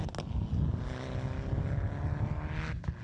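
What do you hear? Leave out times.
Mitsubishi Lancer Evolution rally car's turbocharged four-cylinder engine running hard on a loose gravel stage, with the tyres churning up gravel.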